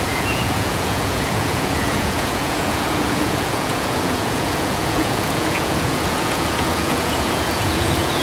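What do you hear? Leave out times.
Steady rain-like hiss of pink noise from an immersive audio-visual installation's soundtrack.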